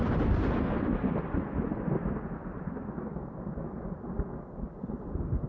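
Thunder: a loud crack with a second peak about half a second in, then a long rumble that slowly fades.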